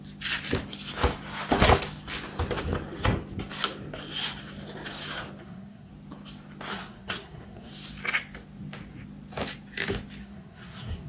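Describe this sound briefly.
Large sketchbook pages being turned by hand: soft paper rustling and flapping.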